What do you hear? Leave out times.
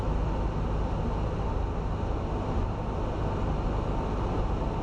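Steady drone of a single-engine light aircraft's piston engine and propeller in cruise, heard inside the cabin.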